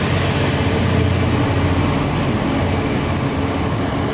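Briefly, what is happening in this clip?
A Class 66 diesel-electric freight locomotive.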